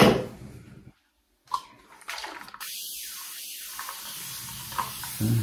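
Bathroom sink tap running in a steady stream for about two and a half seconds, starting about halfway in, after a couple of brief knocks.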